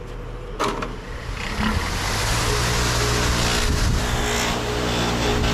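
A 1 HP dual-speed bench buffing motor switched on with a click about a second in, then spinning its buffing wheel up to speed with a steady hum and whir that builds over the next two seconds and holds.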